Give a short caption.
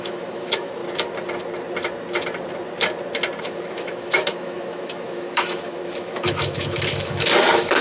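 Scattered clicks and knocks of plastic and sheet-metal parts of a DVD-RW drive being handled and pried apart.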